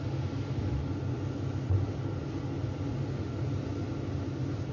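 Water and tomato sauce simmering in a frying pan, stirred with a silicone spatula, over a steady low hum. One light knock about two seconds in.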